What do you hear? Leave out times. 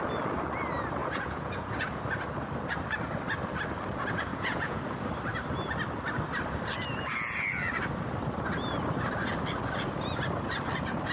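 Gulls calling again and again in short honking cries.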